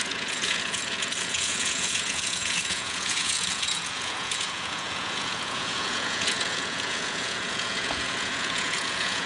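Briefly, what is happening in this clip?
Vacuum cleaner running steadily while sucking up crunchy debris.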